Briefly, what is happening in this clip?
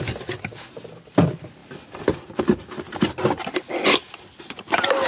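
Hands handling cardboard packaging: box flaps opened and rubbed, with rustling, scraping and irregular taps and knocks.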